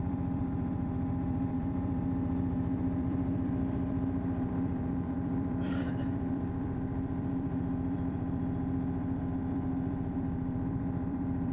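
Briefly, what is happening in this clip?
Class 158 Sprinter diesel multiple unit heard from inside the passenger saloon, its underfloor diesel engine running hard as the train pulls away and gathers speed.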